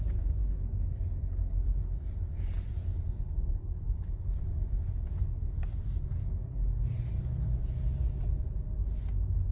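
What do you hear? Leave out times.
Car engine and tyre noise heard from inside the cabin while driving, a steady low rumble with a faint wavering engine hum and scattered light clicks and rattles.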